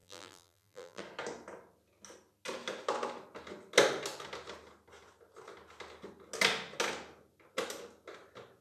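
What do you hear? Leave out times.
Irregular plastic knocks, taps and clicks from handling the black plastic body and parts of a Nilfisk E 140.3 pressure washer while it is taken apart by hand.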